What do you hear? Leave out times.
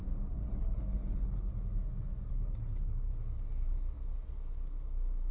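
Low road and engine rumble of a car driving in traffic, picked up inside the cabin by a windshield-mounted dash camera's microphone.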